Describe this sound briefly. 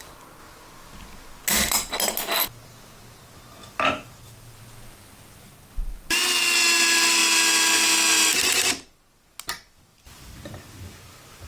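Power drill driving screws through a steel hinge and caster mounting plates into wood, in five short whining runs. Clicks and knocks of handling the parts come between the runs.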